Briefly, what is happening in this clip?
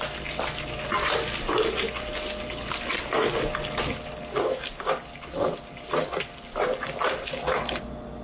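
Spatula stirring tomato and egg in a carbon steel wok, mixing in cornstarch water to thicken the sauce.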